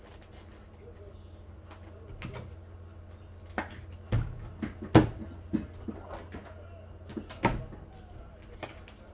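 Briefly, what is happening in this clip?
Scattered sharp taps and clicks of handling at a desk, a dozen or so spread unevenly, over a low steady electrical hum.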